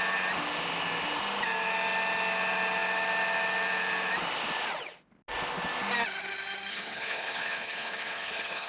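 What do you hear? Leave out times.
Trim-router spindle of a DIY CNC router running and an end mill cutting aluminum plate in a contour pass: a steady high whine over cutting noise, stepping in pitch now and then.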